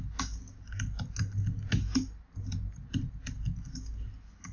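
Typing on a computer keyboard: a steady run of quick key clicks, several a second, with small pauses between bursts.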